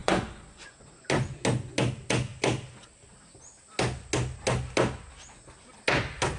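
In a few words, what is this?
hammer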